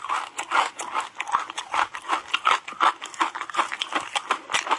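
Close-miked chewing of moulded ice coated in matcha powder: rapid, uneven crunching as the ice breaks between the teeth.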